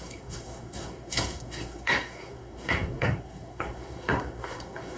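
A wooden spatula stirring cooked rice in a bowl. It gives soft scrapes and half a dozen irregular knocks against the bowl's side.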